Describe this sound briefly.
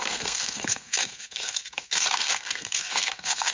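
Close-miked crinkling and rustling of printed wrapping paper and a clear plastic bag as a small press-on nail case is wrapped and bagged, with frequent small taps and clicks from handling.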